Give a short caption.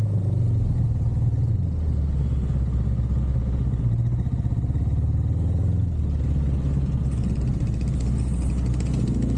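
A car driving, with a steady low engine and road drone.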